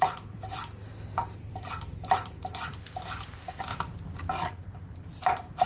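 Kitchen knife cutting ripe tomatoes into small cubes on a wooden cutting board: a dozen or so separate knocks of the blade on the board at an uneven pace, closer together and louder near the end.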